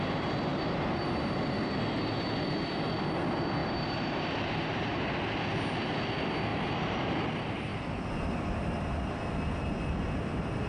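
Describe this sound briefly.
Boeing 767-400ER's jet engines on the ground during pushback and start.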